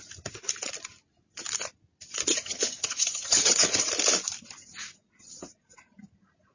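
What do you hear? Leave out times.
Paper and card being handled and pages of a printed planner turned.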